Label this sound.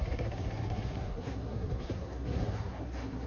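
motorcycle engine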